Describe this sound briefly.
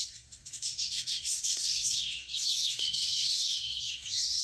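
A baya weaver colony chattering.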